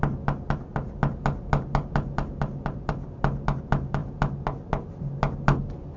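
Chalk on a chalkboard while a word is handwritten: a quick run of sharp taps, about four a second, that stops about five and a half seconds in.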